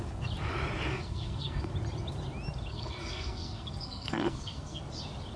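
Low wind rumble on the microphone with small birds chirping faintly throughout, and a short thump about four seconds in.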